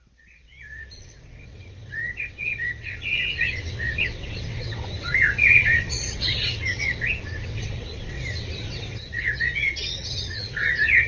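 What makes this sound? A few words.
bird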